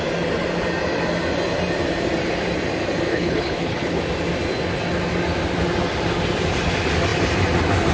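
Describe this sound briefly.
Freight train of autorack cars rolling past, its steel wheels running steadily on the rails.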